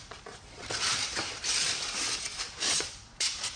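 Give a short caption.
Polystyrene foam packing blocks rubbing and scraping against cardboard as they are pulled out of a shipping box, with cardboard rustling and a few sharp knocks.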